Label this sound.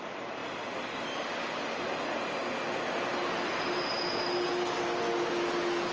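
train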